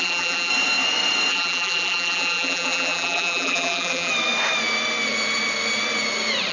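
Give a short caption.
Cordless drill running continuously with its long bit in the timber of a wooden rowing skiff, the motor whine sinking slowly in pitch as it works under load.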